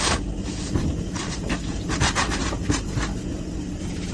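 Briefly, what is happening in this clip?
Soft rubbing and rustling of hands working dough on a floured pastry sheet.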